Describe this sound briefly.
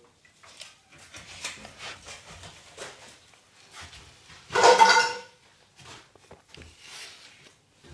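Knocking and clattering of timber and hand tools as an old piece of wood is worked loose from the framing.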